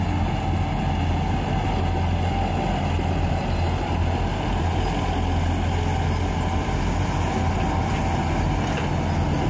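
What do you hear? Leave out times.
Shantui crawler bulldozer's diesel engine running steadily under load as it pushes wet earth, with a few brief clanks.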